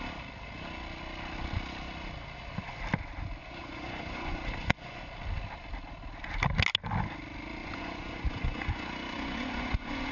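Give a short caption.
Off-road dirt bike engine revving up and down as the rider works the throttle along a rough trail.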